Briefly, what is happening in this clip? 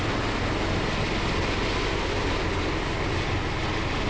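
RVI PR 100.2 city bus heard from inside the passenger cabin while driving: a steady low diesel drone with road and body rattle noise.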